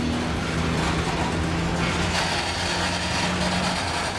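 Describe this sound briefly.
Loaded coal hopper cars rolling past close by, with steel wheels rumbling and clicking over the rail joints.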